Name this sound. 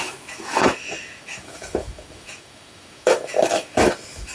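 cardboard box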